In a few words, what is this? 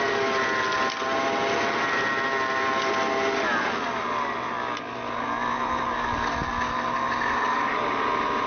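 vacuum cleaner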